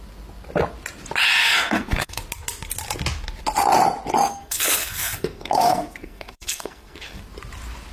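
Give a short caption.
Loud eating and drinking sounds from a person gulping, chewing and burping several times.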